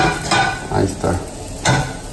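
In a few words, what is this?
cookware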